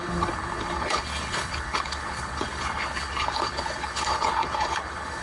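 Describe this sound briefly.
A small cardboard parts box being handled and opened by hand.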